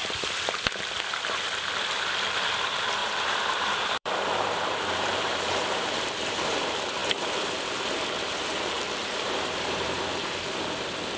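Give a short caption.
Grasshoppers deep-frying in a wok of hot oil.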